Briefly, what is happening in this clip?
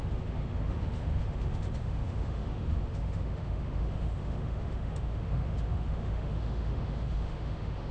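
Truck's diesel engine running steadily while driving, with tyre and road noise, a continuous low rumble.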